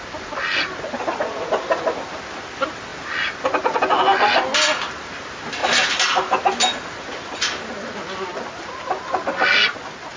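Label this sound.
chicken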